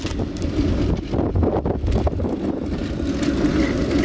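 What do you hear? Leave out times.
Strong wind buffeting the microphone in a snowstorm, over the running noise of an articulated tram passing on snowy track.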